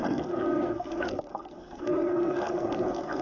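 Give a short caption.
Muffled underwater sound picked up by a submerged camera.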